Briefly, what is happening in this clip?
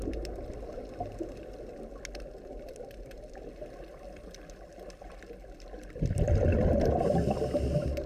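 Muffled underwater water noise, a steady rush with little high end.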